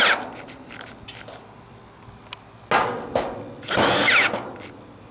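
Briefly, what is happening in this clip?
Cordless drill/driver running sheet-metal screws into the air-conditioner condenser's top panel in several short runs, its motor whine rising and falling in pitch with each screw.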